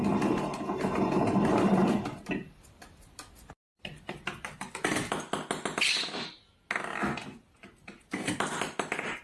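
A small wooden toy millstone being turned by a parrot: a rumbling wooden grind for about two and a half seconds. After that come scattered taps and clicks of a parrot handling small toys.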